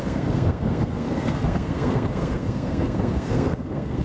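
Double-stack intermodal freight train passing close by at speed: a loud, steady rumble of wheels on rail, with the wind of its passing buffeting the microphone.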